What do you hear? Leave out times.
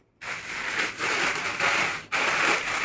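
A few brief knocks and rustles.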